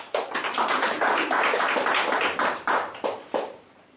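A small audience applauding, with many separate hand claps heard, fading out about three and a half seconds in.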